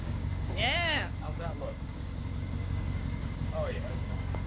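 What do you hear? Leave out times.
Ford F-250 Super Duty pickup's diesel engine idling steadily, left running to let exhaust-gas and transmission temperatures come down after heavy hauling before shutdown.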